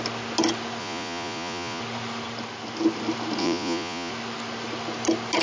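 Small clicks and taps of a screwdriver and metal parts being handled while the Bowden extruder's stepper-motor mounting screws are driven into the 3D printer's frame, over a steady low hum. There is a quick cluster of clicks near the end.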